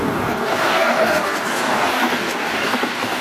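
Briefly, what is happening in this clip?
An electric multiple-unit passenger train passing close at speed.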